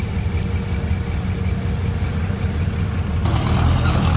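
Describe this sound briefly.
Off-road 4x4 vehicle's engine running steadily.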